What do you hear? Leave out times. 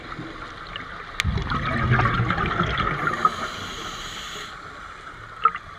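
Scuba breathing heard underwater.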